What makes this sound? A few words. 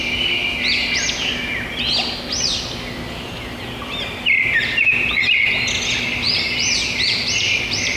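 bird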